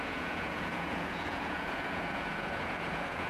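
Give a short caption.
GWR Hitachi Class 800 train of two coupled units moving slowly past: a steady rumble and rattle of wheels on rail, with a high whine that climbs gradually.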